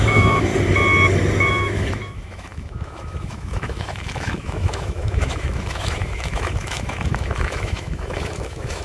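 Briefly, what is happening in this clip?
Shuttle bus engine running.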